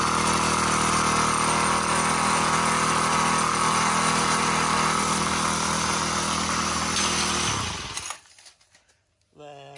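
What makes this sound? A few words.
brush cutter engine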